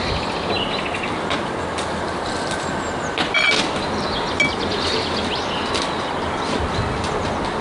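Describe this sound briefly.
A metal spoon scraping and clinking against dishes and a stainless steel bowl while ground walnuts are tipped from one to the other.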